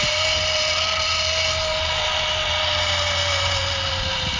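Zip line trolley's pulley wheels whirring along the cable: a steady whine that sags slightly in pitch near the end as the ride slows.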